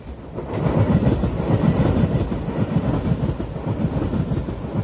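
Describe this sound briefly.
Five-car JR Shikoku 8000 series electric limited express passing close by, its wheels clattering rapidly over the rails.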